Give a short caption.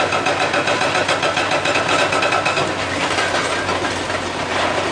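Hydraulic breaker on a Caterpillar excavator hammering reinforced concrete in rapid, steady blows, easing off briefly a few times.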